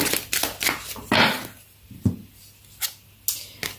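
A deck of oracle cards being shuffled by hand: a quick run of crisp card snaps, with one louder slap of the cards about a second in, then only a few faint clicks.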